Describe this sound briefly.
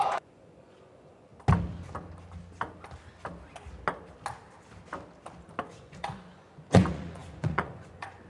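Table tennis rallies: a celluloid ball being struck back and forth by rubber-faced rackets and bouncing on the table, a quick, regular run of sharp clicks with a few louder hits.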